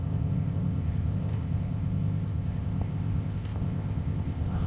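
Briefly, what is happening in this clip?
Ford F1000 pickup's turbo diesel engine heard from inside the cab while driving, running under load with its speed rising and falling.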